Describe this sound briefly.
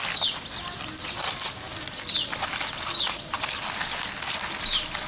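A bamboo knife scraping and cutting along a fish on a split-bamboo board, giving irregular scraping clicks. Short high bird chirps come now and then.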